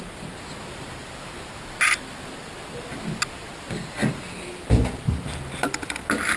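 Scattered light clicks and knocks of handling as a plastic shower valve cartridge is worked into the valve body by hand. The clicks come closer together in the last two seconds, and a short falling squeak comes right at the end.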